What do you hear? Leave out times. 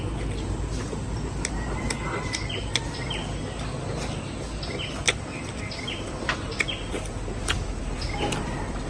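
Chewing and crunching of roast pork belly with crispy skin, with frequent sharp crackles. Small birds chirp now and then in the background.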